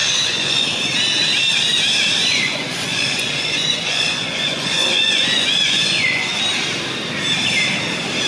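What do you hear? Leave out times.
Outdoor forest ambience: a dense, steady chorus of high-pitched wild calls, with a few short calls that fall in pitch.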